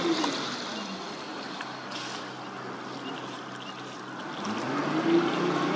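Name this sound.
boat engine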